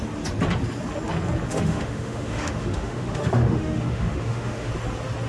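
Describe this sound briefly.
Hitachi ZX470R excavator's diesel engine running steadily under hydraulic load as rock tips from its bucket into a steel dump-truck bed. Scattered knocks and clanks of stone on steel sound over it.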